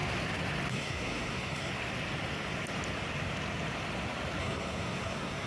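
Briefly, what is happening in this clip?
Steady hiss of surf washing over a rocky ocean shoreline.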